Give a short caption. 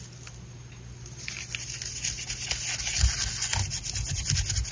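Small brush scrubbing blue mica powder into the bubble-textured surface of a cured resin coaster, with quick rubbing strokes in spells broken by two short pauses.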